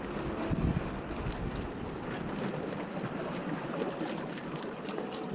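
Seawater splashing and lapping in a shallow rock pool as hands work fish in it, with small crackling splashes throughout. Wind rumbles on the microphone, easing off in the middle.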